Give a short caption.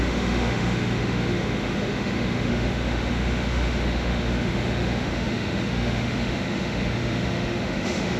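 Steady low mechanical hum with faint short whines now and then, from a STILL battery-electric reach truck driving away down the aisle.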